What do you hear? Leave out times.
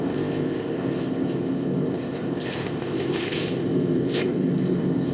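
MotorGuide Xi3 electric trolling motor running at a steady speed, a constant hum.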